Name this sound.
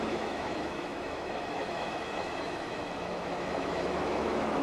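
train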